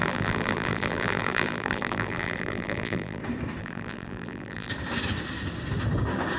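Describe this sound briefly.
Tracked demolition excavator at work in building rubble: its diesel engine running steadily under a continuous clatter and crunch of sheet metal, concrete and debris being grabbed and dragged by the bucket.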